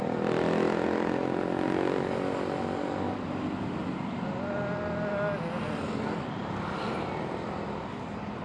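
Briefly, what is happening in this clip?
Busy road traffic: the steady hum of vehicle engines.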